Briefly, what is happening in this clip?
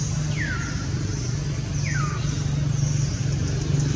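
Motor vehicles passing on a nearby road.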